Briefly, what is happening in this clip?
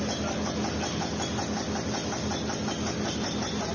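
Belt-driven mustard oil expeller mill running steadily, the machinery keeping up a fast, even knocking beat.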